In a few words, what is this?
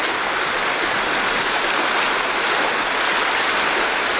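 lake waves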